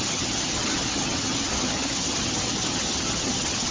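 Kitchen chimney (range-hood exhaust fan) running with a steady, loud rushing noise.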